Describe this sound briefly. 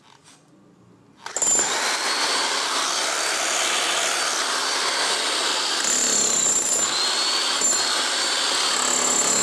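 A few light knocks.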